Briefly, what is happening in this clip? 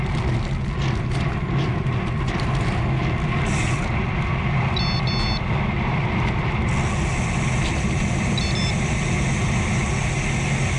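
Steady wind noise rushing over a bicycle-mounted camera's microphone as a road bike rides fast downhill.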